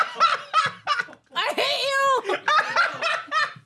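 A woman laughing in quick bursts, with a drawn-out pitched groan that rises and falls about two seconds in: a disgusted reaction to a mouthful of cottage cheese.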